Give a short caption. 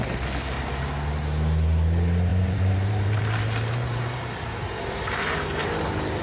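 A convoy of cars, among them older Fords, driving past one after another, their engine notes repeatedly rising as each accelerates away through the gears, the sounds of successive cars overlapping.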